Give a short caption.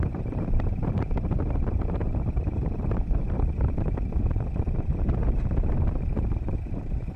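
Mahindra 595 DI tractor's diesel engine working hard under a heavily loaded trolley, enough to lift its front wheels.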